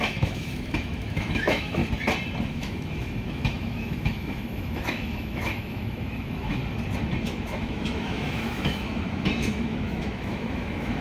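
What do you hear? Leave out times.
A train running on the track, with a steady rumble and wheels clicking now and then over rail joints.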